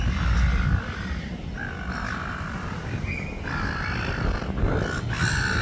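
Silver gulls squawking: several harsh calls, the two loudest and longest in the second half. A low rumble runs under them, loudest in the first second.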